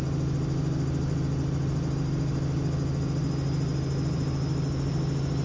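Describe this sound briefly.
Helicopter in flight: a steady, loud low drone of engine and rotor, with a faint high whine that drifts gently in pitch.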